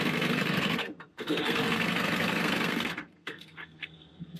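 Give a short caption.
Industrial sewing machine topstitching through fabric.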